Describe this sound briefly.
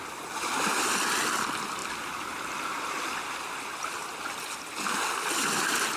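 Sea waves washing onto a shore.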